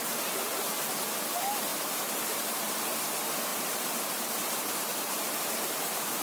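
Steady rush of flowing river water: a loud, even hiss that does not change.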